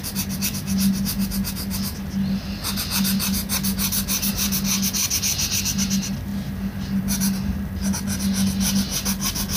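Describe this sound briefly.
Coloured pencil shading on paper.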